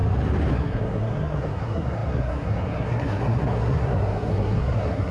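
Steady low rumble of an MTR M-Train electric multiple unit running past a station platform, heard from inside the carriage. A brief swish rises about half a second in.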